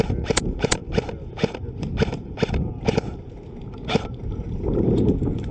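ASG CZ 805 Bren A2 airsoft electric rifle firing single shots in quick succession, about three a second, stopping about four seconds in. A low rustling noise follows near the end.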